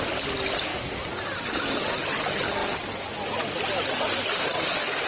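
Small sea waves lapping and washing onto a sandy shore, swelling and easing every couple of seconds, with faint distant voices.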